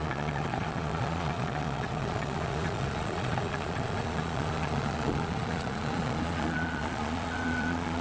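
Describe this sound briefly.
Diesel engines of heavy earthmoving machinery running steadily, with reversing alarms beeping over them.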